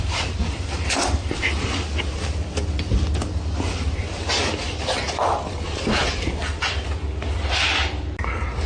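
Microfiber cloth wiping the underside of a car's front bumper in a few irregular strokes, over a steady low hum, with a single sharp knock about five seconds in.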